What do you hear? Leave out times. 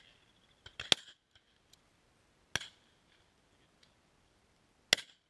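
Shotgun shots fired at flying pheasants.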